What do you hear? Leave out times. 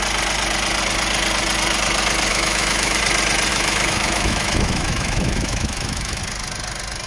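Scania R450 truck's diesel engine idling steadily.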